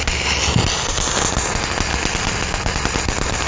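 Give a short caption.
Stick welding arc laying a hardfacing electrode bead on steel plate, run on the machine's 7018 setting with a very soft arc.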